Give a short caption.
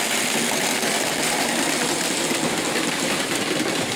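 Märklin model trains running on metal track: a steady whirring rumble of small motors and wheels that swells and fades several times as the trains pass nearer and farther away.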